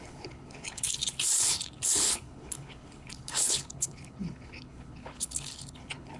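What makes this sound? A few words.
noodle slurping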